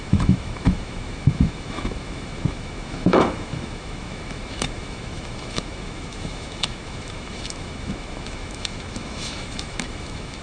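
Light handling of a paper funnel and aluminium foil on a wooden floor: a few soft taps, one louder sharp knock about three seconds in, then faint crinkles and ticks as the foil is folded and pinched shut by hand.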